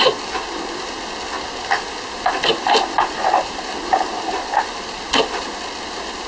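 Scattered light clicks and taps from a tin toy ship being handled in cotton gloves, irregular and busiest a few seconds in, over a steady faint hiss.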